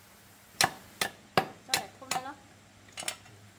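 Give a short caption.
Hand saw cutting through a wooden board in fast, even back-and-forth strokes.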